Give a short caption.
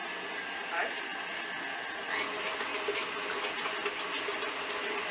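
KitchenAid stand mixer motor running steadily, its beater churning pie batter in the stainless steel bowl.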